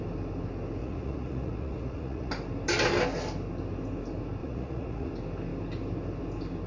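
Kitchen dishes and food containers being handled on a counter: a few light clicks and one brief clatter about two and a half seconds in, over a low steady hum.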